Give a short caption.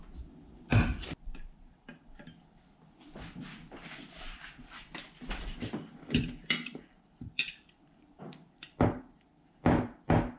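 A fork beating an egg in a ceramic bowl.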